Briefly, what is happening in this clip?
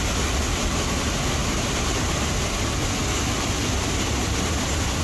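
A waterfall close by, a steady full rush of falling water.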